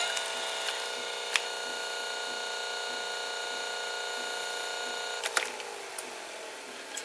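A motor in an early-1980s Hitachi top-load VCR whines up to speed when Play is selected, holds a steady high whine for about five seconds, then a click and the whine falls in pitch as it winds down. The mechanism does not engage properly.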